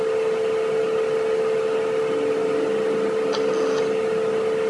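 A steady hum at one unchanging pitch over faint background hiss.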